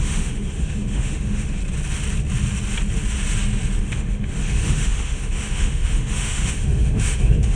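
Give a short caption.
Moving train running.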